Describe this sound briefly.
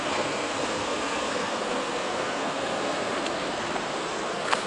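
Ocean surf breaking on the rocks below, heard as a steady wash of noise.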